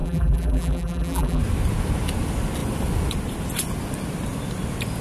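Eating sounds from cooked chicken feet being picked apart by hand and chewed: short sharp clicks and smacks about once a second, one louder than the rest about three and a half seconds in, over a low rumble of wind on the microphone.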